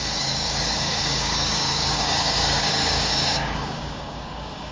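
Pressure-washing rig's engine running steadily, with a loud hiss of water spray over it that cuts off suddenly about three and a half seconds in.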